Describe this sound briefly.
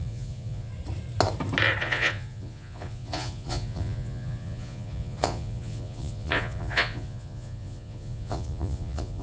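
Long metal spatula stirring chopped nuts frying in an aluminium kadai: irregular scrapes and sharp taps of metal on the pan over a light sizzle.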